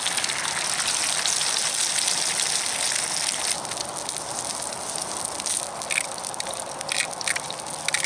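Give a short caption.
Bacon and eggs sizzling and crackling in a skillet over a campfire, with scattered sharp pops.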